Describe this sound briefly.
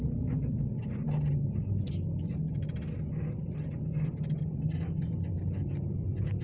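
Moving intercity bus heard from inside the cabin: a steady engine hum and road rumble, with scattered short clicks and rattles.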